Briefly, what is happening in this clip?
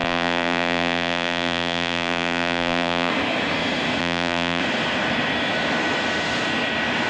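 Boeing 727-200's Pratt & Whitney JT8D turbofans running at low taxi power as the airliner rolls slowly past. The sound is a steady rushing jet noise with a high whine over it, and freeway traffic noise underneath.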